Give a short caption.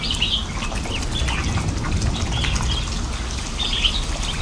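Songbirds chirping and calling over and over in short notes, several overlapping, over a steady low background rumble.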